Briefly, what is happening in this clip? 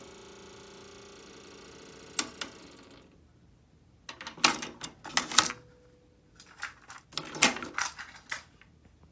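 Pioneer CT-W302R double cassette deck's tape mechanism, a deck that needs a new belt.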